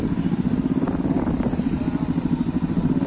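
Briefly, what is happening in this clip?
Motorcycle engine running steadily with a fast pulsing beat as the bike rides along.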